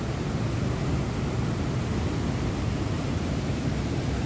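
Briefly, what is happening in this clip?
Pha Ba waterfall in flood, a steady rush of muddy red runoff from rain pouring over the falls.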